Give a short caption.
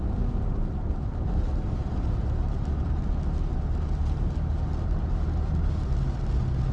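Car driving at highway speed on a wet road: steady drone of engine and road noise with tyre hiss.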